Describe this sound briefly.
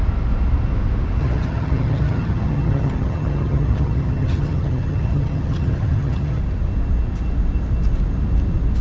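City street ambience: a steady low rumble of road traffic.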